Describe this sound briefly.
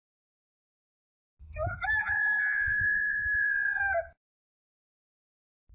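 Roosters crowing.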